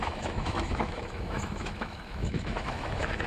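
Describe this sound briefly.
Mountain bike rolling over rocky dirt singletrack: continuous tyre noise and bike rattle, with frequent knocks and clatters as the wheels hit rocks.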